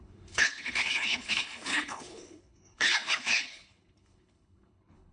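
A Chihuahua snarling: one long noisy burst, then a shorter choppy one about three seconds in.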